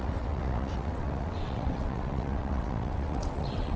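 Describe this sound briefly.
Street ambience with medium city traffic: a steady low rumble of distant traffic.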